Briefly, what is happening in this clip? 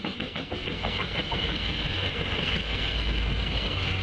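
Commuter train pulling into a station behind Metro-North diesel locomotive 4902.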